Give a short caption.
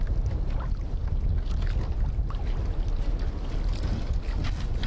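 Wind rumbling hard on the microphone over water sloshing around a small outrigger boat, with splashes and drips as a wet gillnet is hauled in over the side.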